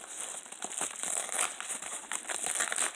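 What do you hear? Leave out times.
Yellow padded mailer envelope being handled and opened by hand: its paper crinkles and crackles, with irregular sharp bursts.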